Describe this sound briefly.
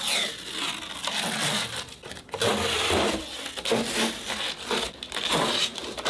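Clear protective plastic film being peeled off a PC case's side panel, crinkling and crackling unevenly.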